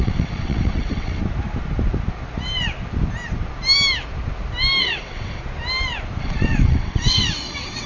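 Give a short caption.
A very young kitten mewing loudly and over and over, a kitten crying for its mother. Each cry rises and falls in pitch.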